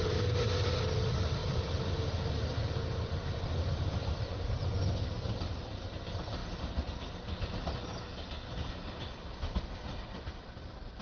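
Electric passenger train running away along the track, its wheel and running noise fading steadily as it draws off.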